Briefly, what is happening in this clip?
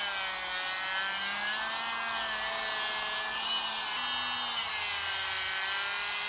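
Handheld electric grinder with a small abrasive cut-off wheel cutting through the steel inner race of a CV joint, a high whine whose pitch wavers up and down as the disc bites and frees in the cut.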